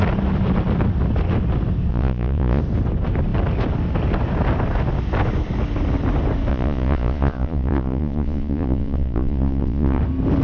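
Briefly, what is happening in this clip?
A motorcycle engine running while riding. Its note climbs and falls a few times with the throttle, under heavy wind rushing over the microphone.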